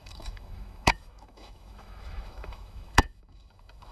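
Two sharp cracks of airsoft fire about two seconds apart, the second much louder and each with a brief ring, after a last footstep at the start.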